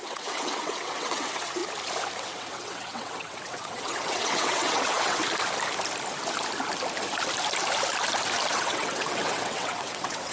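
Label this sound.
stream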